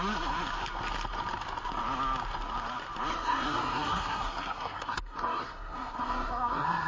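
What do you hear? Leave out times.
Yamaha YZ125 single-cylinder two-stroke dirt bike engine revving up and down under load, its pitch rising and falling again and again as the throttle is worked.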